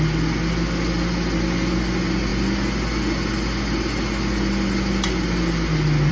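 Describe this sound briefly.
Electric potter's wheel motor humming steadily as the wheel spins.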